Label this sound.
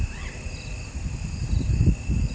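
insects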